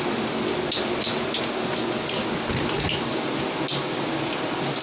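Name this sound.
baking tray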